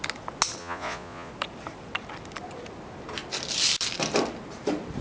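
Plastic and metal clicks of airsoft gas blowback pistol gear being handled, then a short high hiss about three and a half seconds in, typical of green gas being charged into the magazine. Low knocks follow near the end.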